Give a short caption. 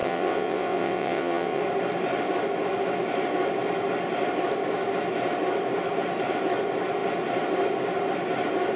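Steady mechanical running noise of a 5-inch gauge Stirling Single model locomotive's driving wheels and motion turning over, even and without exhaust beats, with a faint steady hum.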